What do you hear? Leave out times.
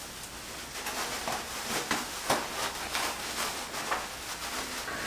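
Soft rustling and brushing as hands twist braids into a bun and work a fabric scrunchie around it, over a faint steady hiss.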